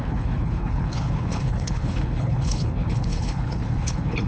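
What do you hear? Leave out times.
Close-up chewing of fries dipped in cheese sauce, with many small sharp wet mouth clicks.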